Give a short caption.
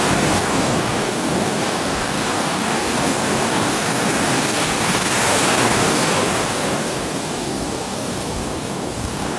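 Ocean surf breaking and washing in around the shallows.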